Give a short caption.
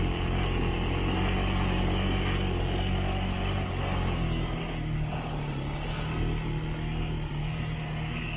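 Four-wheeler (ATV) engine running as it is ridden, its pitch rising and falling with the throttle.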